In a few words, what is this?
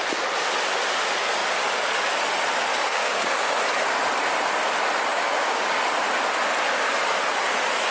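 river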